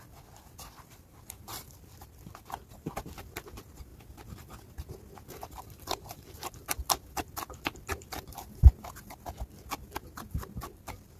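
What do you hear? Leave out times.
Hands kneading soft bread dough in a glass bowl: a quiet stream of small sticky clicks.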